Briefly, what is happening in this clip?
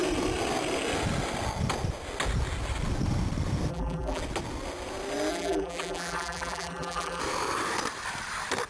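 Skateboard wheels rolling on concrete, with several sharp clacks of the board popping and landing.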